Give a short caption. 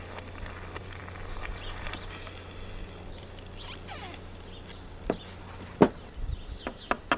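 Stick-welding arc fed by car batteries wired in series at 36 volts, sputtering in short crackling bursts as the rod is struck against a steel tube and keeps breaking off.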